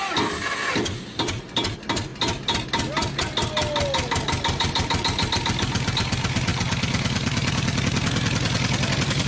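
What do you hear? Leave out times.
An engine starting.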